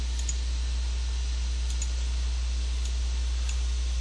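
A few faint computer mouse clicks over a steady low electrical hum.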